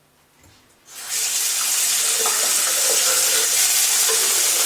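Bathroom tap turned on about a second in, water running steadily into the sink as it is used to wash and refresh the face.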